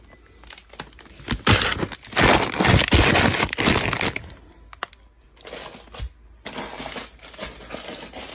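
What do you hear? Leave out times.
Plastic candy bags crinkling as they are picked up and handled, in irregular bursts with short lulls between.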